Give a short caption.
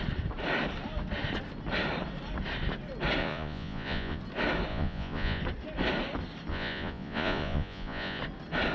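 A runner's breathing and footfalls, close to a body-worn camera, in a steady rhythm while running, with rumbling wind noise on the microphone underneath.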